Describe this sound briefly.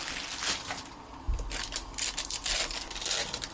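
Plastic wrapping on trading card boxes and packs being torn open and crumpled by hand: soft, irregular bursts of crinkling and tearing, with sharp clicks in between.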